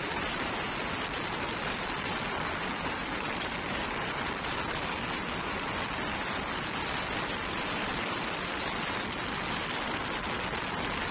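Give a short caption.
Steady rush of wind and wheel-on-rail running noise from an express passenger train at speed, heard at an open coach door.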